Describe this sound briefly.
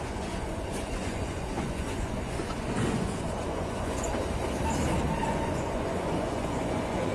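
Empty freight wagons, hopper and gondola cars, rolling past close by: a steady rumble of wheels on rail with a faint steady wheel squeal.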